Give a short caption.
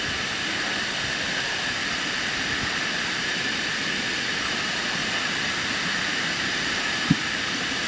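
Steady rush of a shallow river running over rock cascades.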